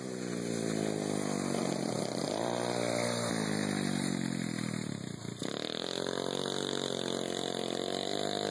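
Small youth ATV engine running under throttle as the quad rides past, its pitch climbing and sagging; just past halfway the pitch drops sharply, then climbs again.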